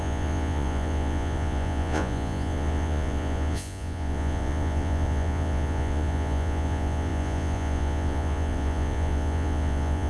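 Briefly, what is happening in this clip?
Heavy diesel engine of a Peterbilt tow truck running with a steady low rumble as it slowly pulls an articulated bus.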